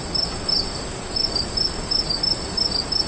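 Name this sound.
cricket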